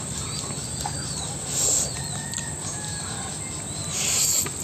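Slurping of instant noodles being sucked into the mouth, softly about one and a half seconds in and louder shortly before the end. Faint birds chirp in the background.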